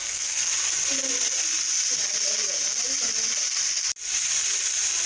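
Steady crackling sizzle from a sandwich on a hot grill pan. It cuts out abruptly about four seconds in and comes straight back.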